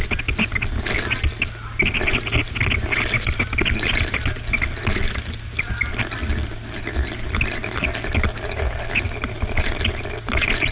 The Old Fire Station, Oxford, Oxfordshire, UK - Sonic Spindling at 'Playground on Fire'
This is the sound of my sonic spindle spinning yarn, as recorded through my little peavey mixing desk, and 'collected' by my Jez Riley French contact microphones. To explain a bit the context: 'Playground on Fire' was an event co-ordinated by my good comrade Stavroula Kounadea, which involved many artists taking over the Old Fire Station in Oxford for a day, to present myriad performances of all kinds in a day long ART extravaganza. I took this opportunity to develop the 'sonic spindling' concept which I developed in 2012, and set about turning a landing area by the stairs into a spindling performance area. My sonic spindle is a support spindle (i.e. it spins while balancing on a surface) which I made out of a double-pointed needle, some epoxy putty, and a selection of bells. I spin this device like a little spinning top inside a wooden bowl, to which I attach some contact microphones with blu-tack.